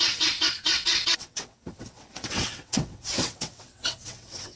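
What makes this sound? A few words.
ratchet wrench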